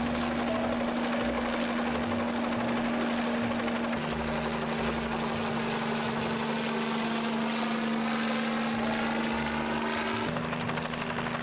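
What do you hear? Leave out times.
Small piston-engined bubble-canopy helicopter flying low overhead and hovering, its engine and rotor running loud and steady with a rhythmic rotor chop.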